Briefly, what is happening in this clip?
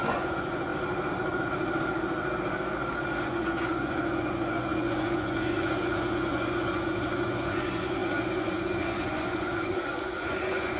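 Steady mechanical hum with two held tones.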